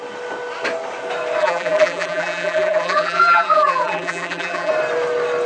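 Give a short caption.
Blackpool's Western Train illuminated tram running along the track, heard from on board.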